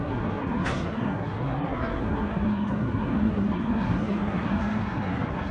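Steady background rumble and hiss with a low hum, and one sharp click about half a second in.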